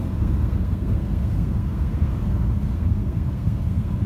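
Steady low rumble of a jet airliner heard from inside the cabin during landing, engines and rushing air, with a faint steady tone above it.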